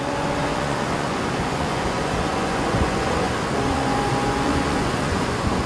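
Wind and road noise rushing over a camera mounted low on the outside of a moving car, with a faint steady engine note underneath at a constant cruising speed. One brief knock about halfway through.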